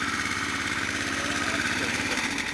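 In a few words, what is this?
engine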